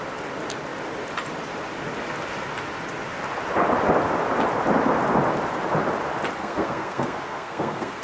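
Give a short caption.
Thunderstorm: steady rain falling.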